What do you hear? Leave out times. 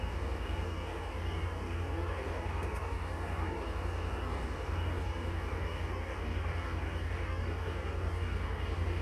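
Diesel engines of an approaching coal train led by an M62M and a 15D locomotive working in tandem: a steady low drone that grows gradually louder as the train draws nearer.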